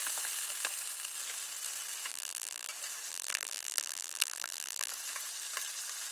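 Sausages sizzling in a hot aluminium army mess tin, with irregular clicks of a metal fork tapping and scraping the tin as they are stirred.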